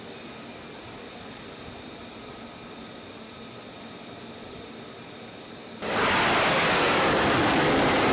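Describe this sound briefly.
Single-engine F-35C fighter jet noise during carrier landings.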